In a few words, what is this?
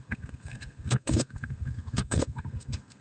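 tools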